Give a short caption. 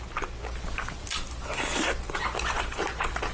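Close-miked chewing, smacking and crunching of a mouthful of rice mixed with spicy glass-noodle stir-fry, with many short clicks and smacks throughout and a utensil scraping a glass bowl.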